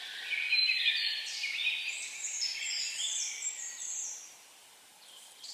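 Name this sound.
songbird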